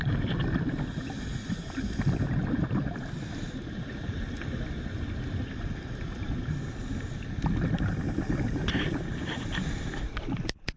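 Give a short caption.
Underwater noise picked up by the camera during a scuba dive.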